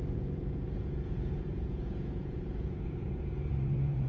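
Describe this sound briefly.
Car engine and tyre noise at highway cruising speed, heard from inside the cabin. The engine note holds steady.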